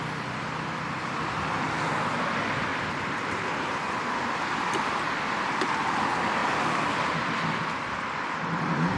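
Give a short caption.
Road traffic noise, with cars driving past across the road.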